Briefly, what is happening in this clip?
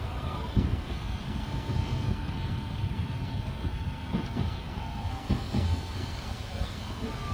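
Nankai electric commuter train heard from the driver's cab, running on the rails with knocks over rail joints, and slowing into a station as a falling electric whine comes and goes.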